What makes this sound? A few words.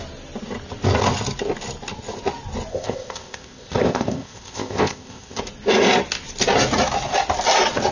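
metal box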